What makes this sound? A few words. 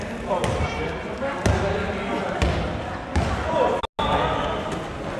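ball bouncing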